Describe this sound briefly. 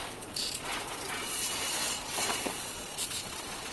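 Fishing reel clicking in fast runs as line is worked against a heavy hooked fish.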